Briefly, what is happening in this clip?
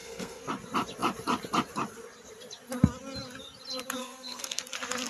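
Honeybees buzzing in a steady hum over an open hive.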